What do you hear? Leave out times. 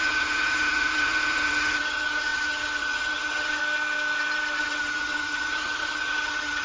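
Dremel rotary tool running at a steady speed with a high whine, cutting a slot for the diving lip into a carved crankbait body.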